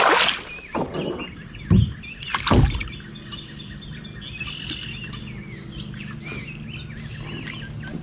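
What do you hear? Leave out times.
A hooked largemouth bass being brought alongside a plastic kayak.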